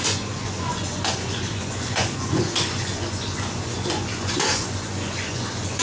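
Light metal clicks and taps from the lid of a large metal stock pot being handled, then one loud clank about four and a half seconds in as the lid is lifted off the boiling pot.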